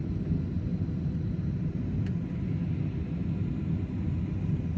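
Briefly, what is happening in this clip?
Airbus A321 cabin noise during the climb after takeoff: a steady low rumble of engines and airflow heard from a window seat over the wing, with a faint high tone above it.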